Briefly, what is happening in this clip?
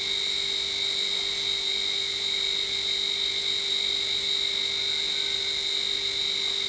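Steady chorus of calling animals, a constant high-pitched drone that never breaks.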